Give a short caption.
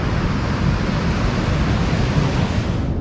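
Ocean surf washing on a sandy beach, mixed with wind rumbling on the microphone.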